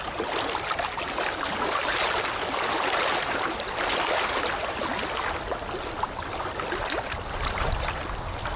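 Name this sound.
boat hull water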